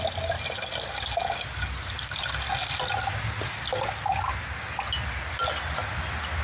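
Kombucha poured in a thin stream from a glass bottle into a glass jar: faint trickling and dripping, with a few light clicks.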